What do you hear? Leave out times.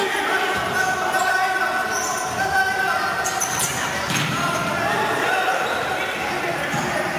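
A futsal ball being kicked, passed and bouncing on an indoor court, the knocks echoing in a large sports hall, with players' and spectators' voices calling out throughout.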